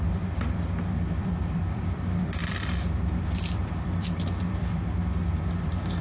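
Small crochet tools set down one by one on a wooden desk: a short scrape about two and a half seconds in, then a few light clicks and taps of small plastic pieces. A steady low hum runs underneath.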